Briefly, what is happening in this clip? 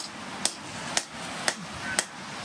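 Hand hammer forging a red-hot steel blade cut from a plough disc on an anvil.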